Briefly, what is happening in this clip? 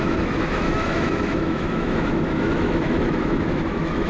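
JR Hokkaido 711 series AC electric multiple unit running at speed, heard from inside behind the cab: a steady rumble of wheels on rail with a faint whine that wavers slightly in pitch.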